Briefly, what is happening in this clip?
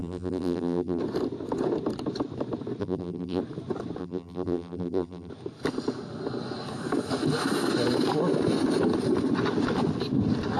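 Wind buffeting the microphone of a camera riding on a balloon-borne payload, with scattered light knocks and rattles from the payload frame as it swings.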